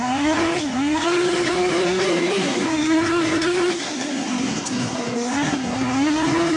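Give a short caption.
Autocross race car engine heard from onboard, its note climbing and dropping again and again as the driver accelerates, lifts and shifts gears.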